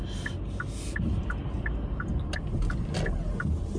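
A car's turn-signal indicator ticking steadily, about three ticks a second, over the low rumble of the car inside the cabin while it waits to pull out.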